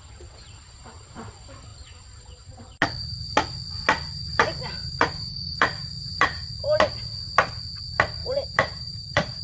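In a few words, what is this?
tool blows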